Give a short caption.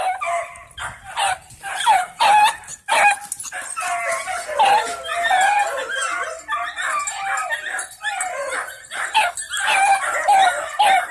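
Hound dogs, a young beagle-type puppy among them, yipping and barking rapidly and almost without a break, with a few short pauses.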